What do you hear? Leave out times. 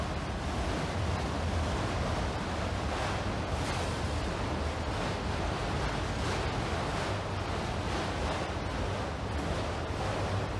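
Freight train of empty enclosed auto rack cars rolling past: a steady rumble and rush of steel wheels on the rails, with a few faint clicks.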